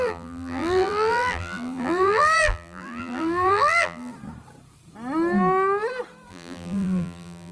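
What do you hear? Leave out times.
Spotted hyenas calling in a confrontation with a lioness.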